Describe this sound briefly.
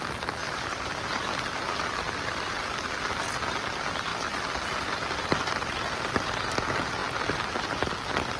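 Steady monsoon rain falling.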